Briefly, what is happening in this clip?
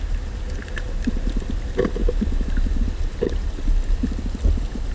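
Underwater on a coral reef.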